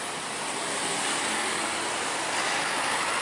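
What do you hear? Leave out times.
Road traffic: cars, trucks and motorcycles passing close by in a steady rush of engines and tyres.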